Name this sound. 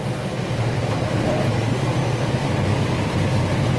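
bus engine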